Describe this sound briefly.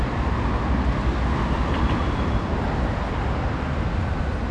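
Wind buffeting the microphone, a steady rumbling noise, with road traffic beneath it.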